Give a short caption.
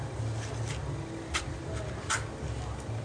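Hands working apart the fibrous husk of a palmyra palm fruit: a scatter of sharp clicks and snaps.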